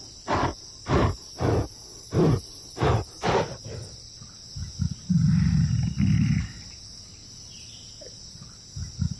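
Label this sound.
gorilla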